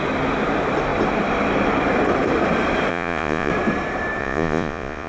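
Alstom Citadis tram pulling away and gathering speed along the track: a steady rumble under a slowly rising whine, with the wheels clacking in quick pairs over the rail joints. The sound fades near the end as the tram moves off.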